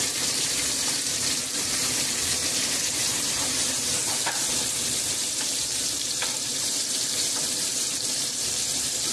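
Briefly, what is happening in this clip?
Shrimp sizzling steadily in hot oil in a nonstick frying pan as they are turned with tongs, with a couple of light clicks of the tongs against the pan.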